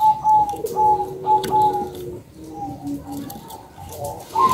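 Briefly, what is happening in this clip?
Zebra dove (perkutut) cooing.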